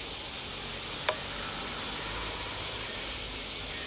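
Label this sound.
crow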